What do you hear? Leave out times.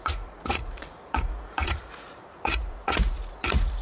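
Hatchet blows chopping into a wooden pole braced against a log, hewing it down.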